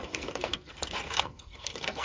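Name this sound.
clicking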